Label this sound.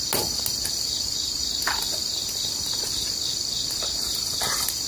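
insects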